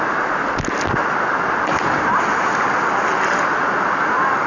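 Mountain river whitewater rushing steadily over rapids and boulders, with a few brief sharp knocks about a second in and again near two seconds.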